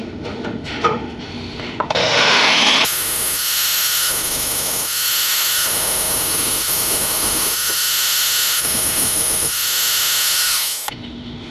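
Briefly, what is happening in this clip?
A few light metal clanks and knocks.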